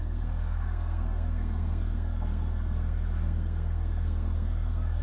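A narrowboat's inboard diesel engine running steadily while the boat is under way: an even, low rumble with a steady hum above it.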